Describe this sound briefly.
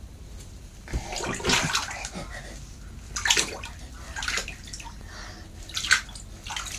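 Bathwater splashing and sloshing as a toddler stomps on soaked laundry in a bathtub.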